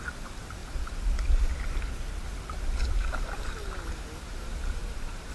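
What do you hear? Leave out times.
Kayak paddling on a river: paddle blades dipping and splashing in the water at irregular moments, picked up by a GoPro, with a steady low rumble on the microphone underneath.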